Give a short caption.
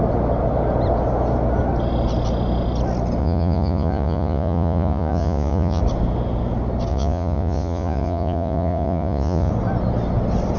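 Outdoor nest-cam audio: a steady background hiss with a low electrical hum, and faint high bird chirps now and then.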